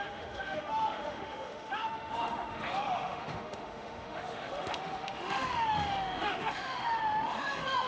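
Shouting voices of coaches and spectators echoing in a large sports hall, with a few sharp smacks of kickboxing blows landing in the ring. The shouting grows louder after about five seconds.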